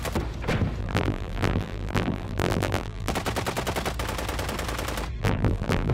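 Genesis Arms Gen 12 semi-automatic 12-gauge shotgun firing shot after shot, about two a second. In the middle comes a fast, rattling run of many shots close together, and then spaced shots again.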